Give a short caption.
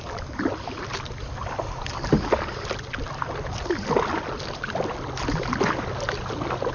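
Kayak being paddled: the paddle blades dipping and splashing, with water dripping, heard as many short scattered splashes over a low steady rumble.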